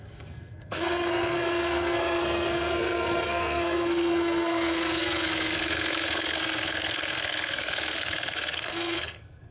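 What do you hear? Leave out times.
A hydraulic crimping tool's motor whining steadily, its pitch sinking slightly as it presses a connector onto thick braided copper ground wire.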